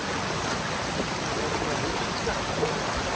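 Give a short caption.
A river flowing steadily.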